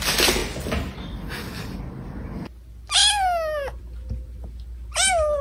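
Scuffling and small knocks as a kitten plays with a toy on a hard floor, then two high-pitched kitten meows, each under a second and falling in pitch, the first about halfway through and the second near the end.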